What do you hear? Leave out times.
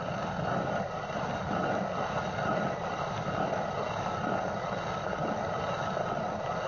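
Hand-turned stone quern grinding grain: a steady rough rumble of the upper millstone turning on the lower one.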